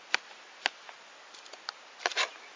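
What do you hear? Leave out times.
Kitchen knife chopping peeled dragon fruit on a plastic tray.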